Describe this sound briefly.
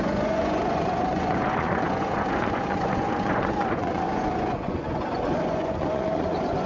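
Go-kart engine heard from on board as the kart accelerates.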